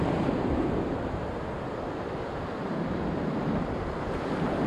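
Ocean surf washing in over the sand at the shoreline, a steady rushing of waves, with wind rumbling on the microphone.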